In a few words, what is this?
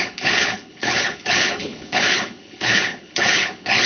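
food chopper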